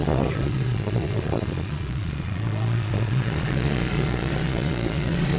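Side-by-side UTV engine running under way, its pitch climbing slowly and steadily, with scattered knocks and rattles.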